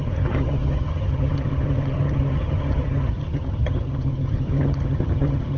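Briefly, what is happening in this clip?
Wind buffeting the microphone of a handlebar-mounted camera on a moving road bike, with tyre and road noise. It makes a loud, steady low rumble, broken by scattered small clicks and rattles.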